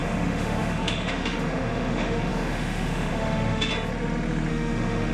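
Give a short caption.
Compact tractor's engine running steadily as it is driven along, with occasional short clanks and rattles.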